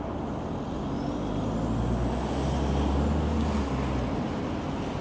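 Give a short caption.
Road traffic noise.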